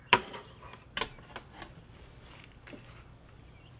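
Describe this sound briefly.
Soft, scattered clicks and taps of kitchen handling: a roasted leg of lamb lifted off a wire rack, and seasoned vegetables moved about in a metal roasting pan with tongs.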